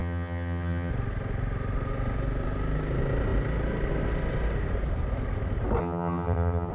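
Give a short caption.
Honda CRF300 Rally's single-cylinder engine running as the bike is ridden slowly up a ramp and along a ferry's vehicle deck.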